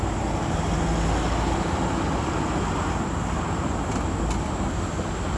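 Train running, a steady rumble with a faint low hum throughout.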